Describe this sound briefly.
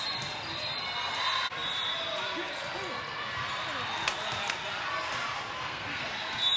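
Indoor volleyball play echoing in a large gym: sharp ball hits and short high squeaks, with players and spectators calling out throughout.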